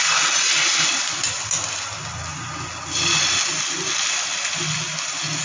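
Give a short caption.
Beaten egg and chopped-vegetable batter sizzling on a hot flat griddle (tawa) as it is spooned over bread and spread out. The sizzle swells and fades, with a few sharp clicks of the steel spoon against the pan.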